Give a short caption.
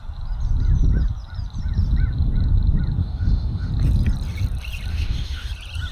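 Birds calling in runs of short, evenly repeated notes, over a loud low rumble buffeting the microphone.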